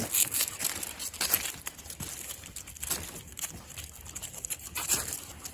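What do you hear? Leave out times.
Footsteps walking through dry fallen leaves.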